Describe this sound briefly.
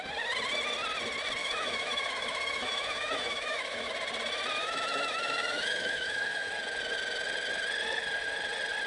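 Traxxas Summit RC truck's electric motor and geared drivetrain whining, heard close-up from the hood.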